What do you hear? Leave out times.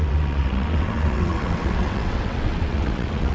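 Road traffic on a snowy, slushy street: cars and a minibus driving past close by, over a steady low rumble.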